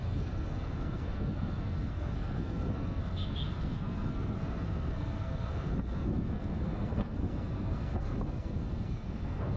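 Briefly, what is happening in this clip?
Steady engine and road noise of a moving vehicle, with wind rumbling on the microphone.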